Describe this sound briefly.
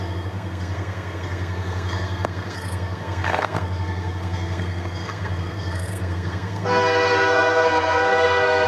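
Diesel locomotive of an approaching CN ore train: a steady low rumble that slowly grows louder.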